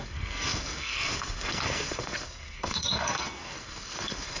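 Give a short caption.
Plastic garbage bags crinkling and rustling while empty cans and glass bottles clink and clatter as they are rummaged through by hand, in irregular bursts.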